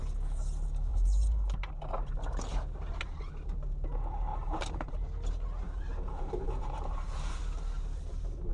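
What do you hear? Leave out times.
A 4x4's engine running steadily at low revs as it crawls through deep snow, with snow-laden branches scraping and slapping along the hood and body in bursts.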